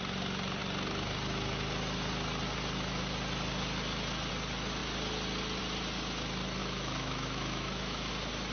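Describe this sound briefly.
Woodland Mills HM126 bandsaw mill's gas engine running steadily as the blade cuts through an ash log.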